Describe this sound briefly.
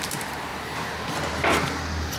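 Adhesive fabric tape being peeled by hand off the inside of a GPS unit, with irregular crackling and short tearing rasps as the glue lets go.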